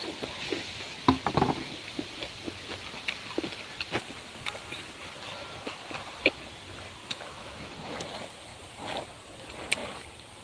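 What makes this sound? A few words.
hand washing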